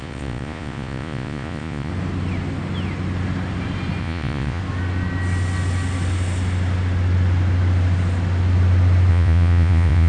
福文村, Chihshang Township - Near the station
Near the station, Train arrival and departure, Very hot weather
Zoom H2n MS+ XY